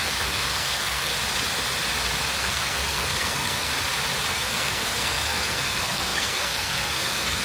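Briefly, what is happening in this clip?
Small waterfall spilling into a pond: a steady rush of falling water.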